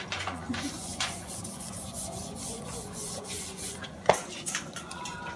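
Marker tip rubbing across a whiteboard in short strokes, with one sharp click about four seconds in, over a steady low hum.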